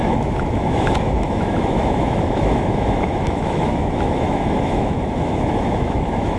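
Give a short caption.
Wind buffeting a helmet-mounted camera's microphone, mixed with the tyres and bike rumbling over a dirt trail on a fast mountain-bike descent.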